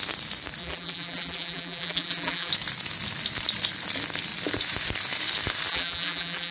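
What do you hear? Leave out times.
Sliced shallots, garlic, lemongrass and whole spices sizzling steadily in hot oil in a stainless steel wok, with a spatula scraping and clicking against the metal now and then.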